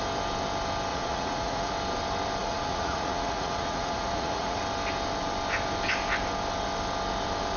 대한민국 서울특별시 서초구 방배4동 87-77 - A/C outdoor unit, Cicada
A/C outdoor unit, Cicada
에어컨 실외기, 매미